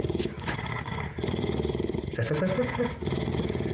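A large cat purring close by, in runs of fast, even pulses broken by short pauses. A brief call cuts in about two and a half seconds in.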